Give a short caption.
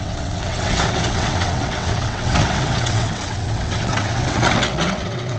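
Skid steer engine running under changing load, its pitch rising and falling, with scattered cracks and crunches of wood and debris being broken during a house demolition.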